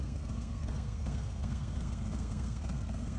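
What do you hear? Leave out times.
2020 Harley-Davidson Low Rider S's Milwaukee-Eight 114 V-twin idling steadily through a Red Thunder 2-into-1 exhaust.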